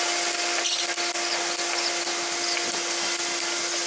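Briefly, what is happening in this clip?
Wire cup brush on a cordless drill scrubbing rust off the parts of an old Dawn Tools bench vice, a steady high grinding hiss.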